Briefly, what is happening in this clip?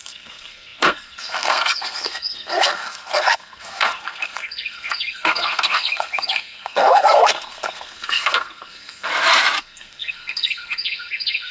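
Clinks, taps and rattles of lightweight metal camp cookware and a canister stove being handled and the stove screwed onto a gas canister, with birds singing in the background.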